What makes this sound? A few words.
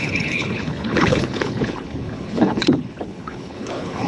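fishing reel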